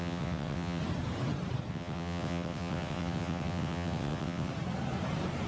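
Harbour ferry under way: its engines give a steady low rumble under the rushing wash of the churning wake.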